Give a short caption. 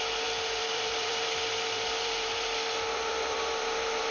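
SIP 01943 belt and disc sander's 1 hp motor starting up, with a steady whine that rises a little as it comes to speed.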